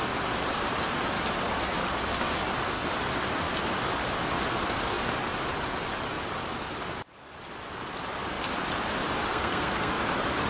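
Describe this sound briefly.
Heavy rain falling steadily: a dense hiss with scattered sharp drop ticks.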